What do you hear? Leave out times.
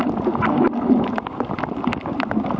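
Underwater reef ambience picked up through a camera's waterproof housing.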